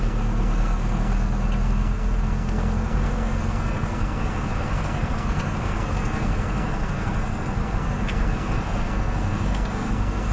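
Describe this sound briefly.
IHC 745 tractor's diesel engine running under way, heard from inside the cab.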